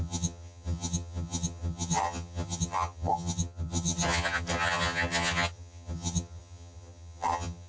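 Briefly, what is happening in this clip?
Computer mouse clicks and keyboard typing.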